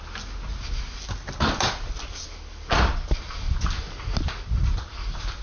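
Footsteps and handling in a garage with a few sharp knocks and clicks, the loudest about a third of the way in.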